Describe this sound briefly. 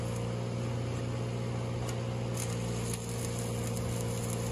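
Engine-driven Lincoln welder running steadily.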